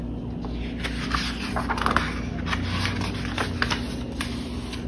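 Pages of a picture book being turned by hand: faint paper rustling with a few small clicks.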